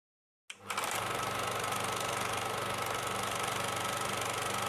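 Film projector running: a steady mechanical whir and rapid clatter over a low hum, starting with a few clicks about half a second in.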